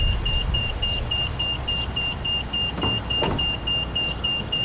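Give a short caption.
STILL forklift's hydraulic pump humming in two spells as the mast and bin-tipping adapter are worked, with clanks in between.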